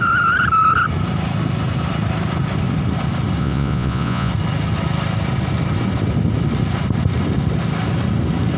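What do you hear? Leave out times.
Motor vehicle, likely a motorcycle, running steadily while on the move, with road and wind noise.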